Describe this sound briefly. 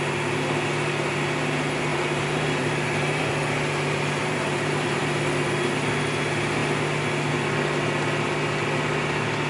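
John Deere 8335 tractor's diesel engine running at a steady pace on the move, heard from inside the cab as an even, unchanging hum.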